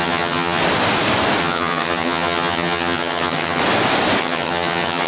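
Fast, shallow river rushing over rocks in white-water rapids: a loud, steady rush of water.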